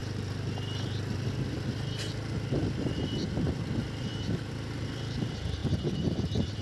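A vehicle engine running steadily at low speed as a low hum. From about two seconds in, rough wind rumble on the microphone is heard over it.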